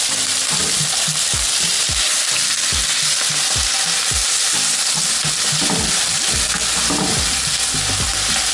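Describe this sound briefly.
Curry-seasoned shrimp dropped into hot olive oil in a nonstick skillet, sizzling as they start to sear.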